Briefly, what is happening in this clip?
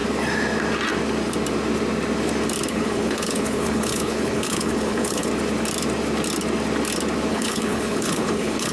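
Central air conditioner condensing unit running steadily.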